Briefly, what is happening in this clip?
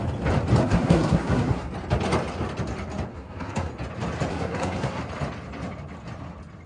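Mahindra 475 DI tractor's diesel engine running with a heavy low rumble as it works with a loaded trailer.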